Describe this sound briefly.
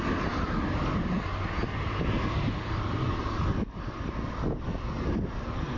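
Wind rushing over an action camera's microphone as a road bike rolls along at speed.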